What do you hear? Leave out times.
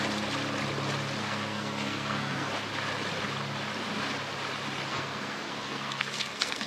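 Swift, rain-swollen river rushing over a shallow rocky stretch.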